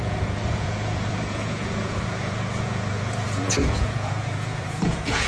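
Police van's engine idling with a steady low hum, with a few sharp knocks and thumps near the end as someone climbs into the van's rear compartment.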